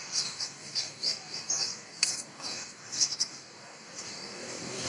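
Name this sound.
keys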